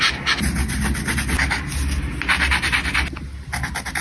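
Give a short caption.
Paintbrush scratching and dabbing on textured watercolour paper in a run of short strokes.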